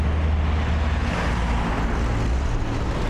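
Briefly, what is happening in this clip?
Road traffic.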